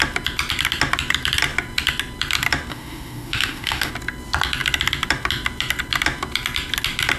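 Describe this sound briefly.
Continuous fast typing on a Vortex Pok3r 60% mechanical keyboard with lubed Holy Panda tactile switches, a stainless steel plate and PBT keycaps, with a few short pauses between bursts. A faint low electrical buzz runs underneath, which the owner puts down to a fault in his Blue Yeti microphone.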